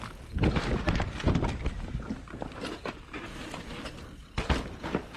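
Mountain bike knocking and rattling as it is ridden hard, with a string of irregular thuds and clatters.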